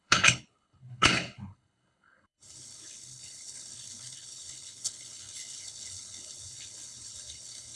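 Two loud metal clatters as the aluminium pressure cooker's lid and whistle weight are fitted. About two and a half seconds in, a steady hiss takes over as the closed cooker heats on the stove burner.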